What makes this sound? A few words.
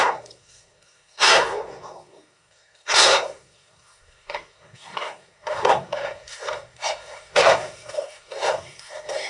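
hand saw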